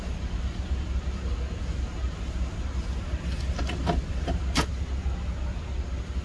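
Ford E150 van's engine idling with a steady low rumble, heard from inside the cabin, with a few sharp clicks about three and a half to four and a half seconds in.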